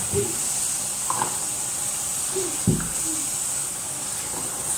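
Kitchen tap running with a steady hiss while a plastic cutting board is rinsed and handled in the sink, with a sharp knock of the board against the sink a little past halfway.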